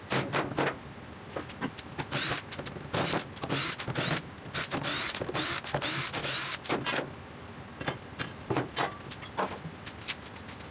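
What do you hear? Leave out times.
Cordless drill-driver backing screws out of a wooden forming mould.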